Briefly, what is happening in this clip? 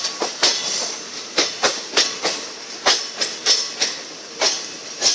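Wheels of a moving passenger train clicking over the rail joints, heard from a coach window.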